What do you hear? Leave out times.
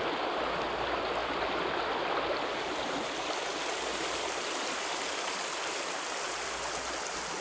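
Small mountain stream running, a steady rush of water.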